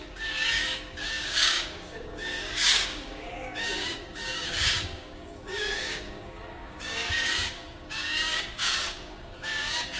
Gießen, Deutschland - Vogel und Glocken
A seemingly angry bird, two men greeting each other, in the background church bells ringing and one of the inevitable garden machines passing by. Recorded with a Zoom H4
Giessen, Germany, 1 June